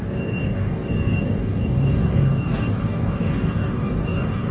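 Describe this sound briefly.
Steady low engine rumble from a rail yard with a small switcher locomotive.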